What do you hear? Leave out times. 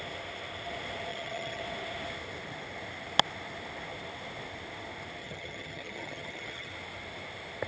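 Steady wind rushing over a helmet-mounted camera's microphone during flight under an open parachute canopy, with about five sharp clicks spread through.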